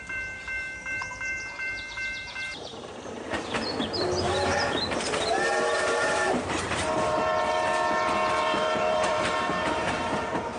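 A steady warning tone with regular ticks, then two long train horn blasts over the clatter of a train rolling on rails, ending in a low rumble.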